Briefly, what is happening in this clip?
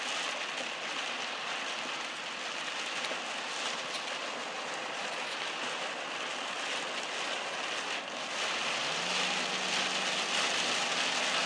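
Heavy rain hitting a moving car's windshield and body, heard from inside the car, with steady wet-road tyre noise.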